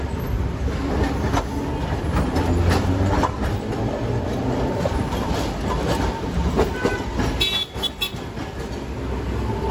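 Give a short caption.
Electric tram car running along a street track: a steady rumble from wheels on the rails, with scattered clicks as the wheels cross rail joints.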